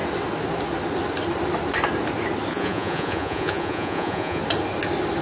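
Metal spoon stirring a thin flour batter in a glass bowl, clinking against the glass now and then; the loudest clink comes about one and a half seconds in.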